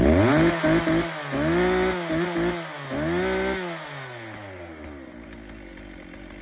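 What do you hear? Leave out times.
Stihl two-stroke chainsaw engine running and revved in the air without cutting.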